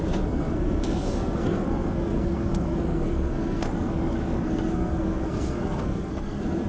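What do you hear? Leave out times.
BMW 750Li's twin-turbo V8 running at a steady cruise, mixed with tyre and wind noise.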